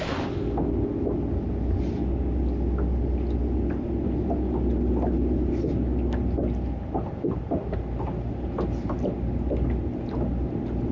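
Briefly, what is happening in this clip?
A brief splash as a released bass slips back into the water.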